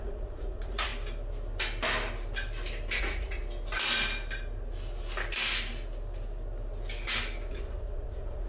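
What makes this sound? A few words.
wood molding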